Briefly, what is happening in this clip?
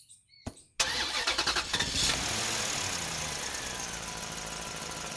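Short scrapes of a small shovel scooping sand into a plastic toy dump truck, with birds chirping.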